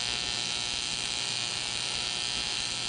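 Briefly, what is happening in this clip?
AC TIG welder buzzing steadily while it welds the aluminum crankcase, a constant electric hum with a raspy upper edge.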